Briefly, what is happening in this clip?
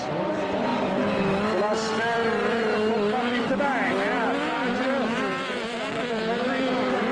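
Several Volkswagen Beetle-based autocross cars with air-cooled flat-four engines racing together on dirt. Their engines rev up and down continually, the pitches of the different cars rising and falling over one another.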